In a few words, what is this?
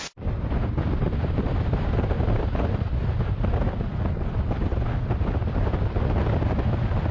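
wind noise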